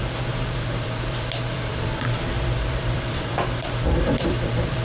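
Three sharp computer-mouse clicks, spaced unevenly, over a low steady hum.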